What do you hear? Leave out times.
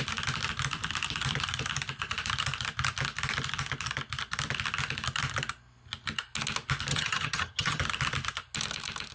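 Fast continuous typing on a Drevo Gramr mechanical keyboard with tactile Outemu Brown switches, doubleshot OEM keycaps and lubed stabilizers: a dense run of key clacks.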